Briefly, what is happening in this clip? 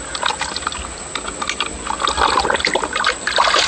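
A muddy plastic toy dump truck being washed by hand in a bucket of water: water sloshing and splashing as it is scrubbed.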